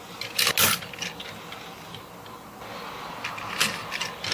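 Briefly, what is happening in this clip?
Plastic Plarail toy train cars clicking and knocking as they are handled, coupled together and set onto plastic track: scattered sharp clicks, some in quick clusters.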